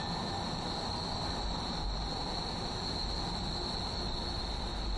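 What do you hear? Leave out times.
A tram passing close alongside on the rails: a faint steady high-pitched whine over low rumble.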